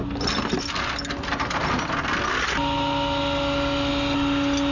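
Steel tow chain clinking and rattling against the flatbed's aluminium deck as it is handled, with quick metallic clicks. Nearly three seconds in, a steady machine hum with a clear pitch starts abruptly and keeps going.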